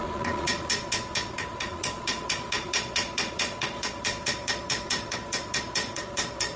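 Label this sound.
wire brush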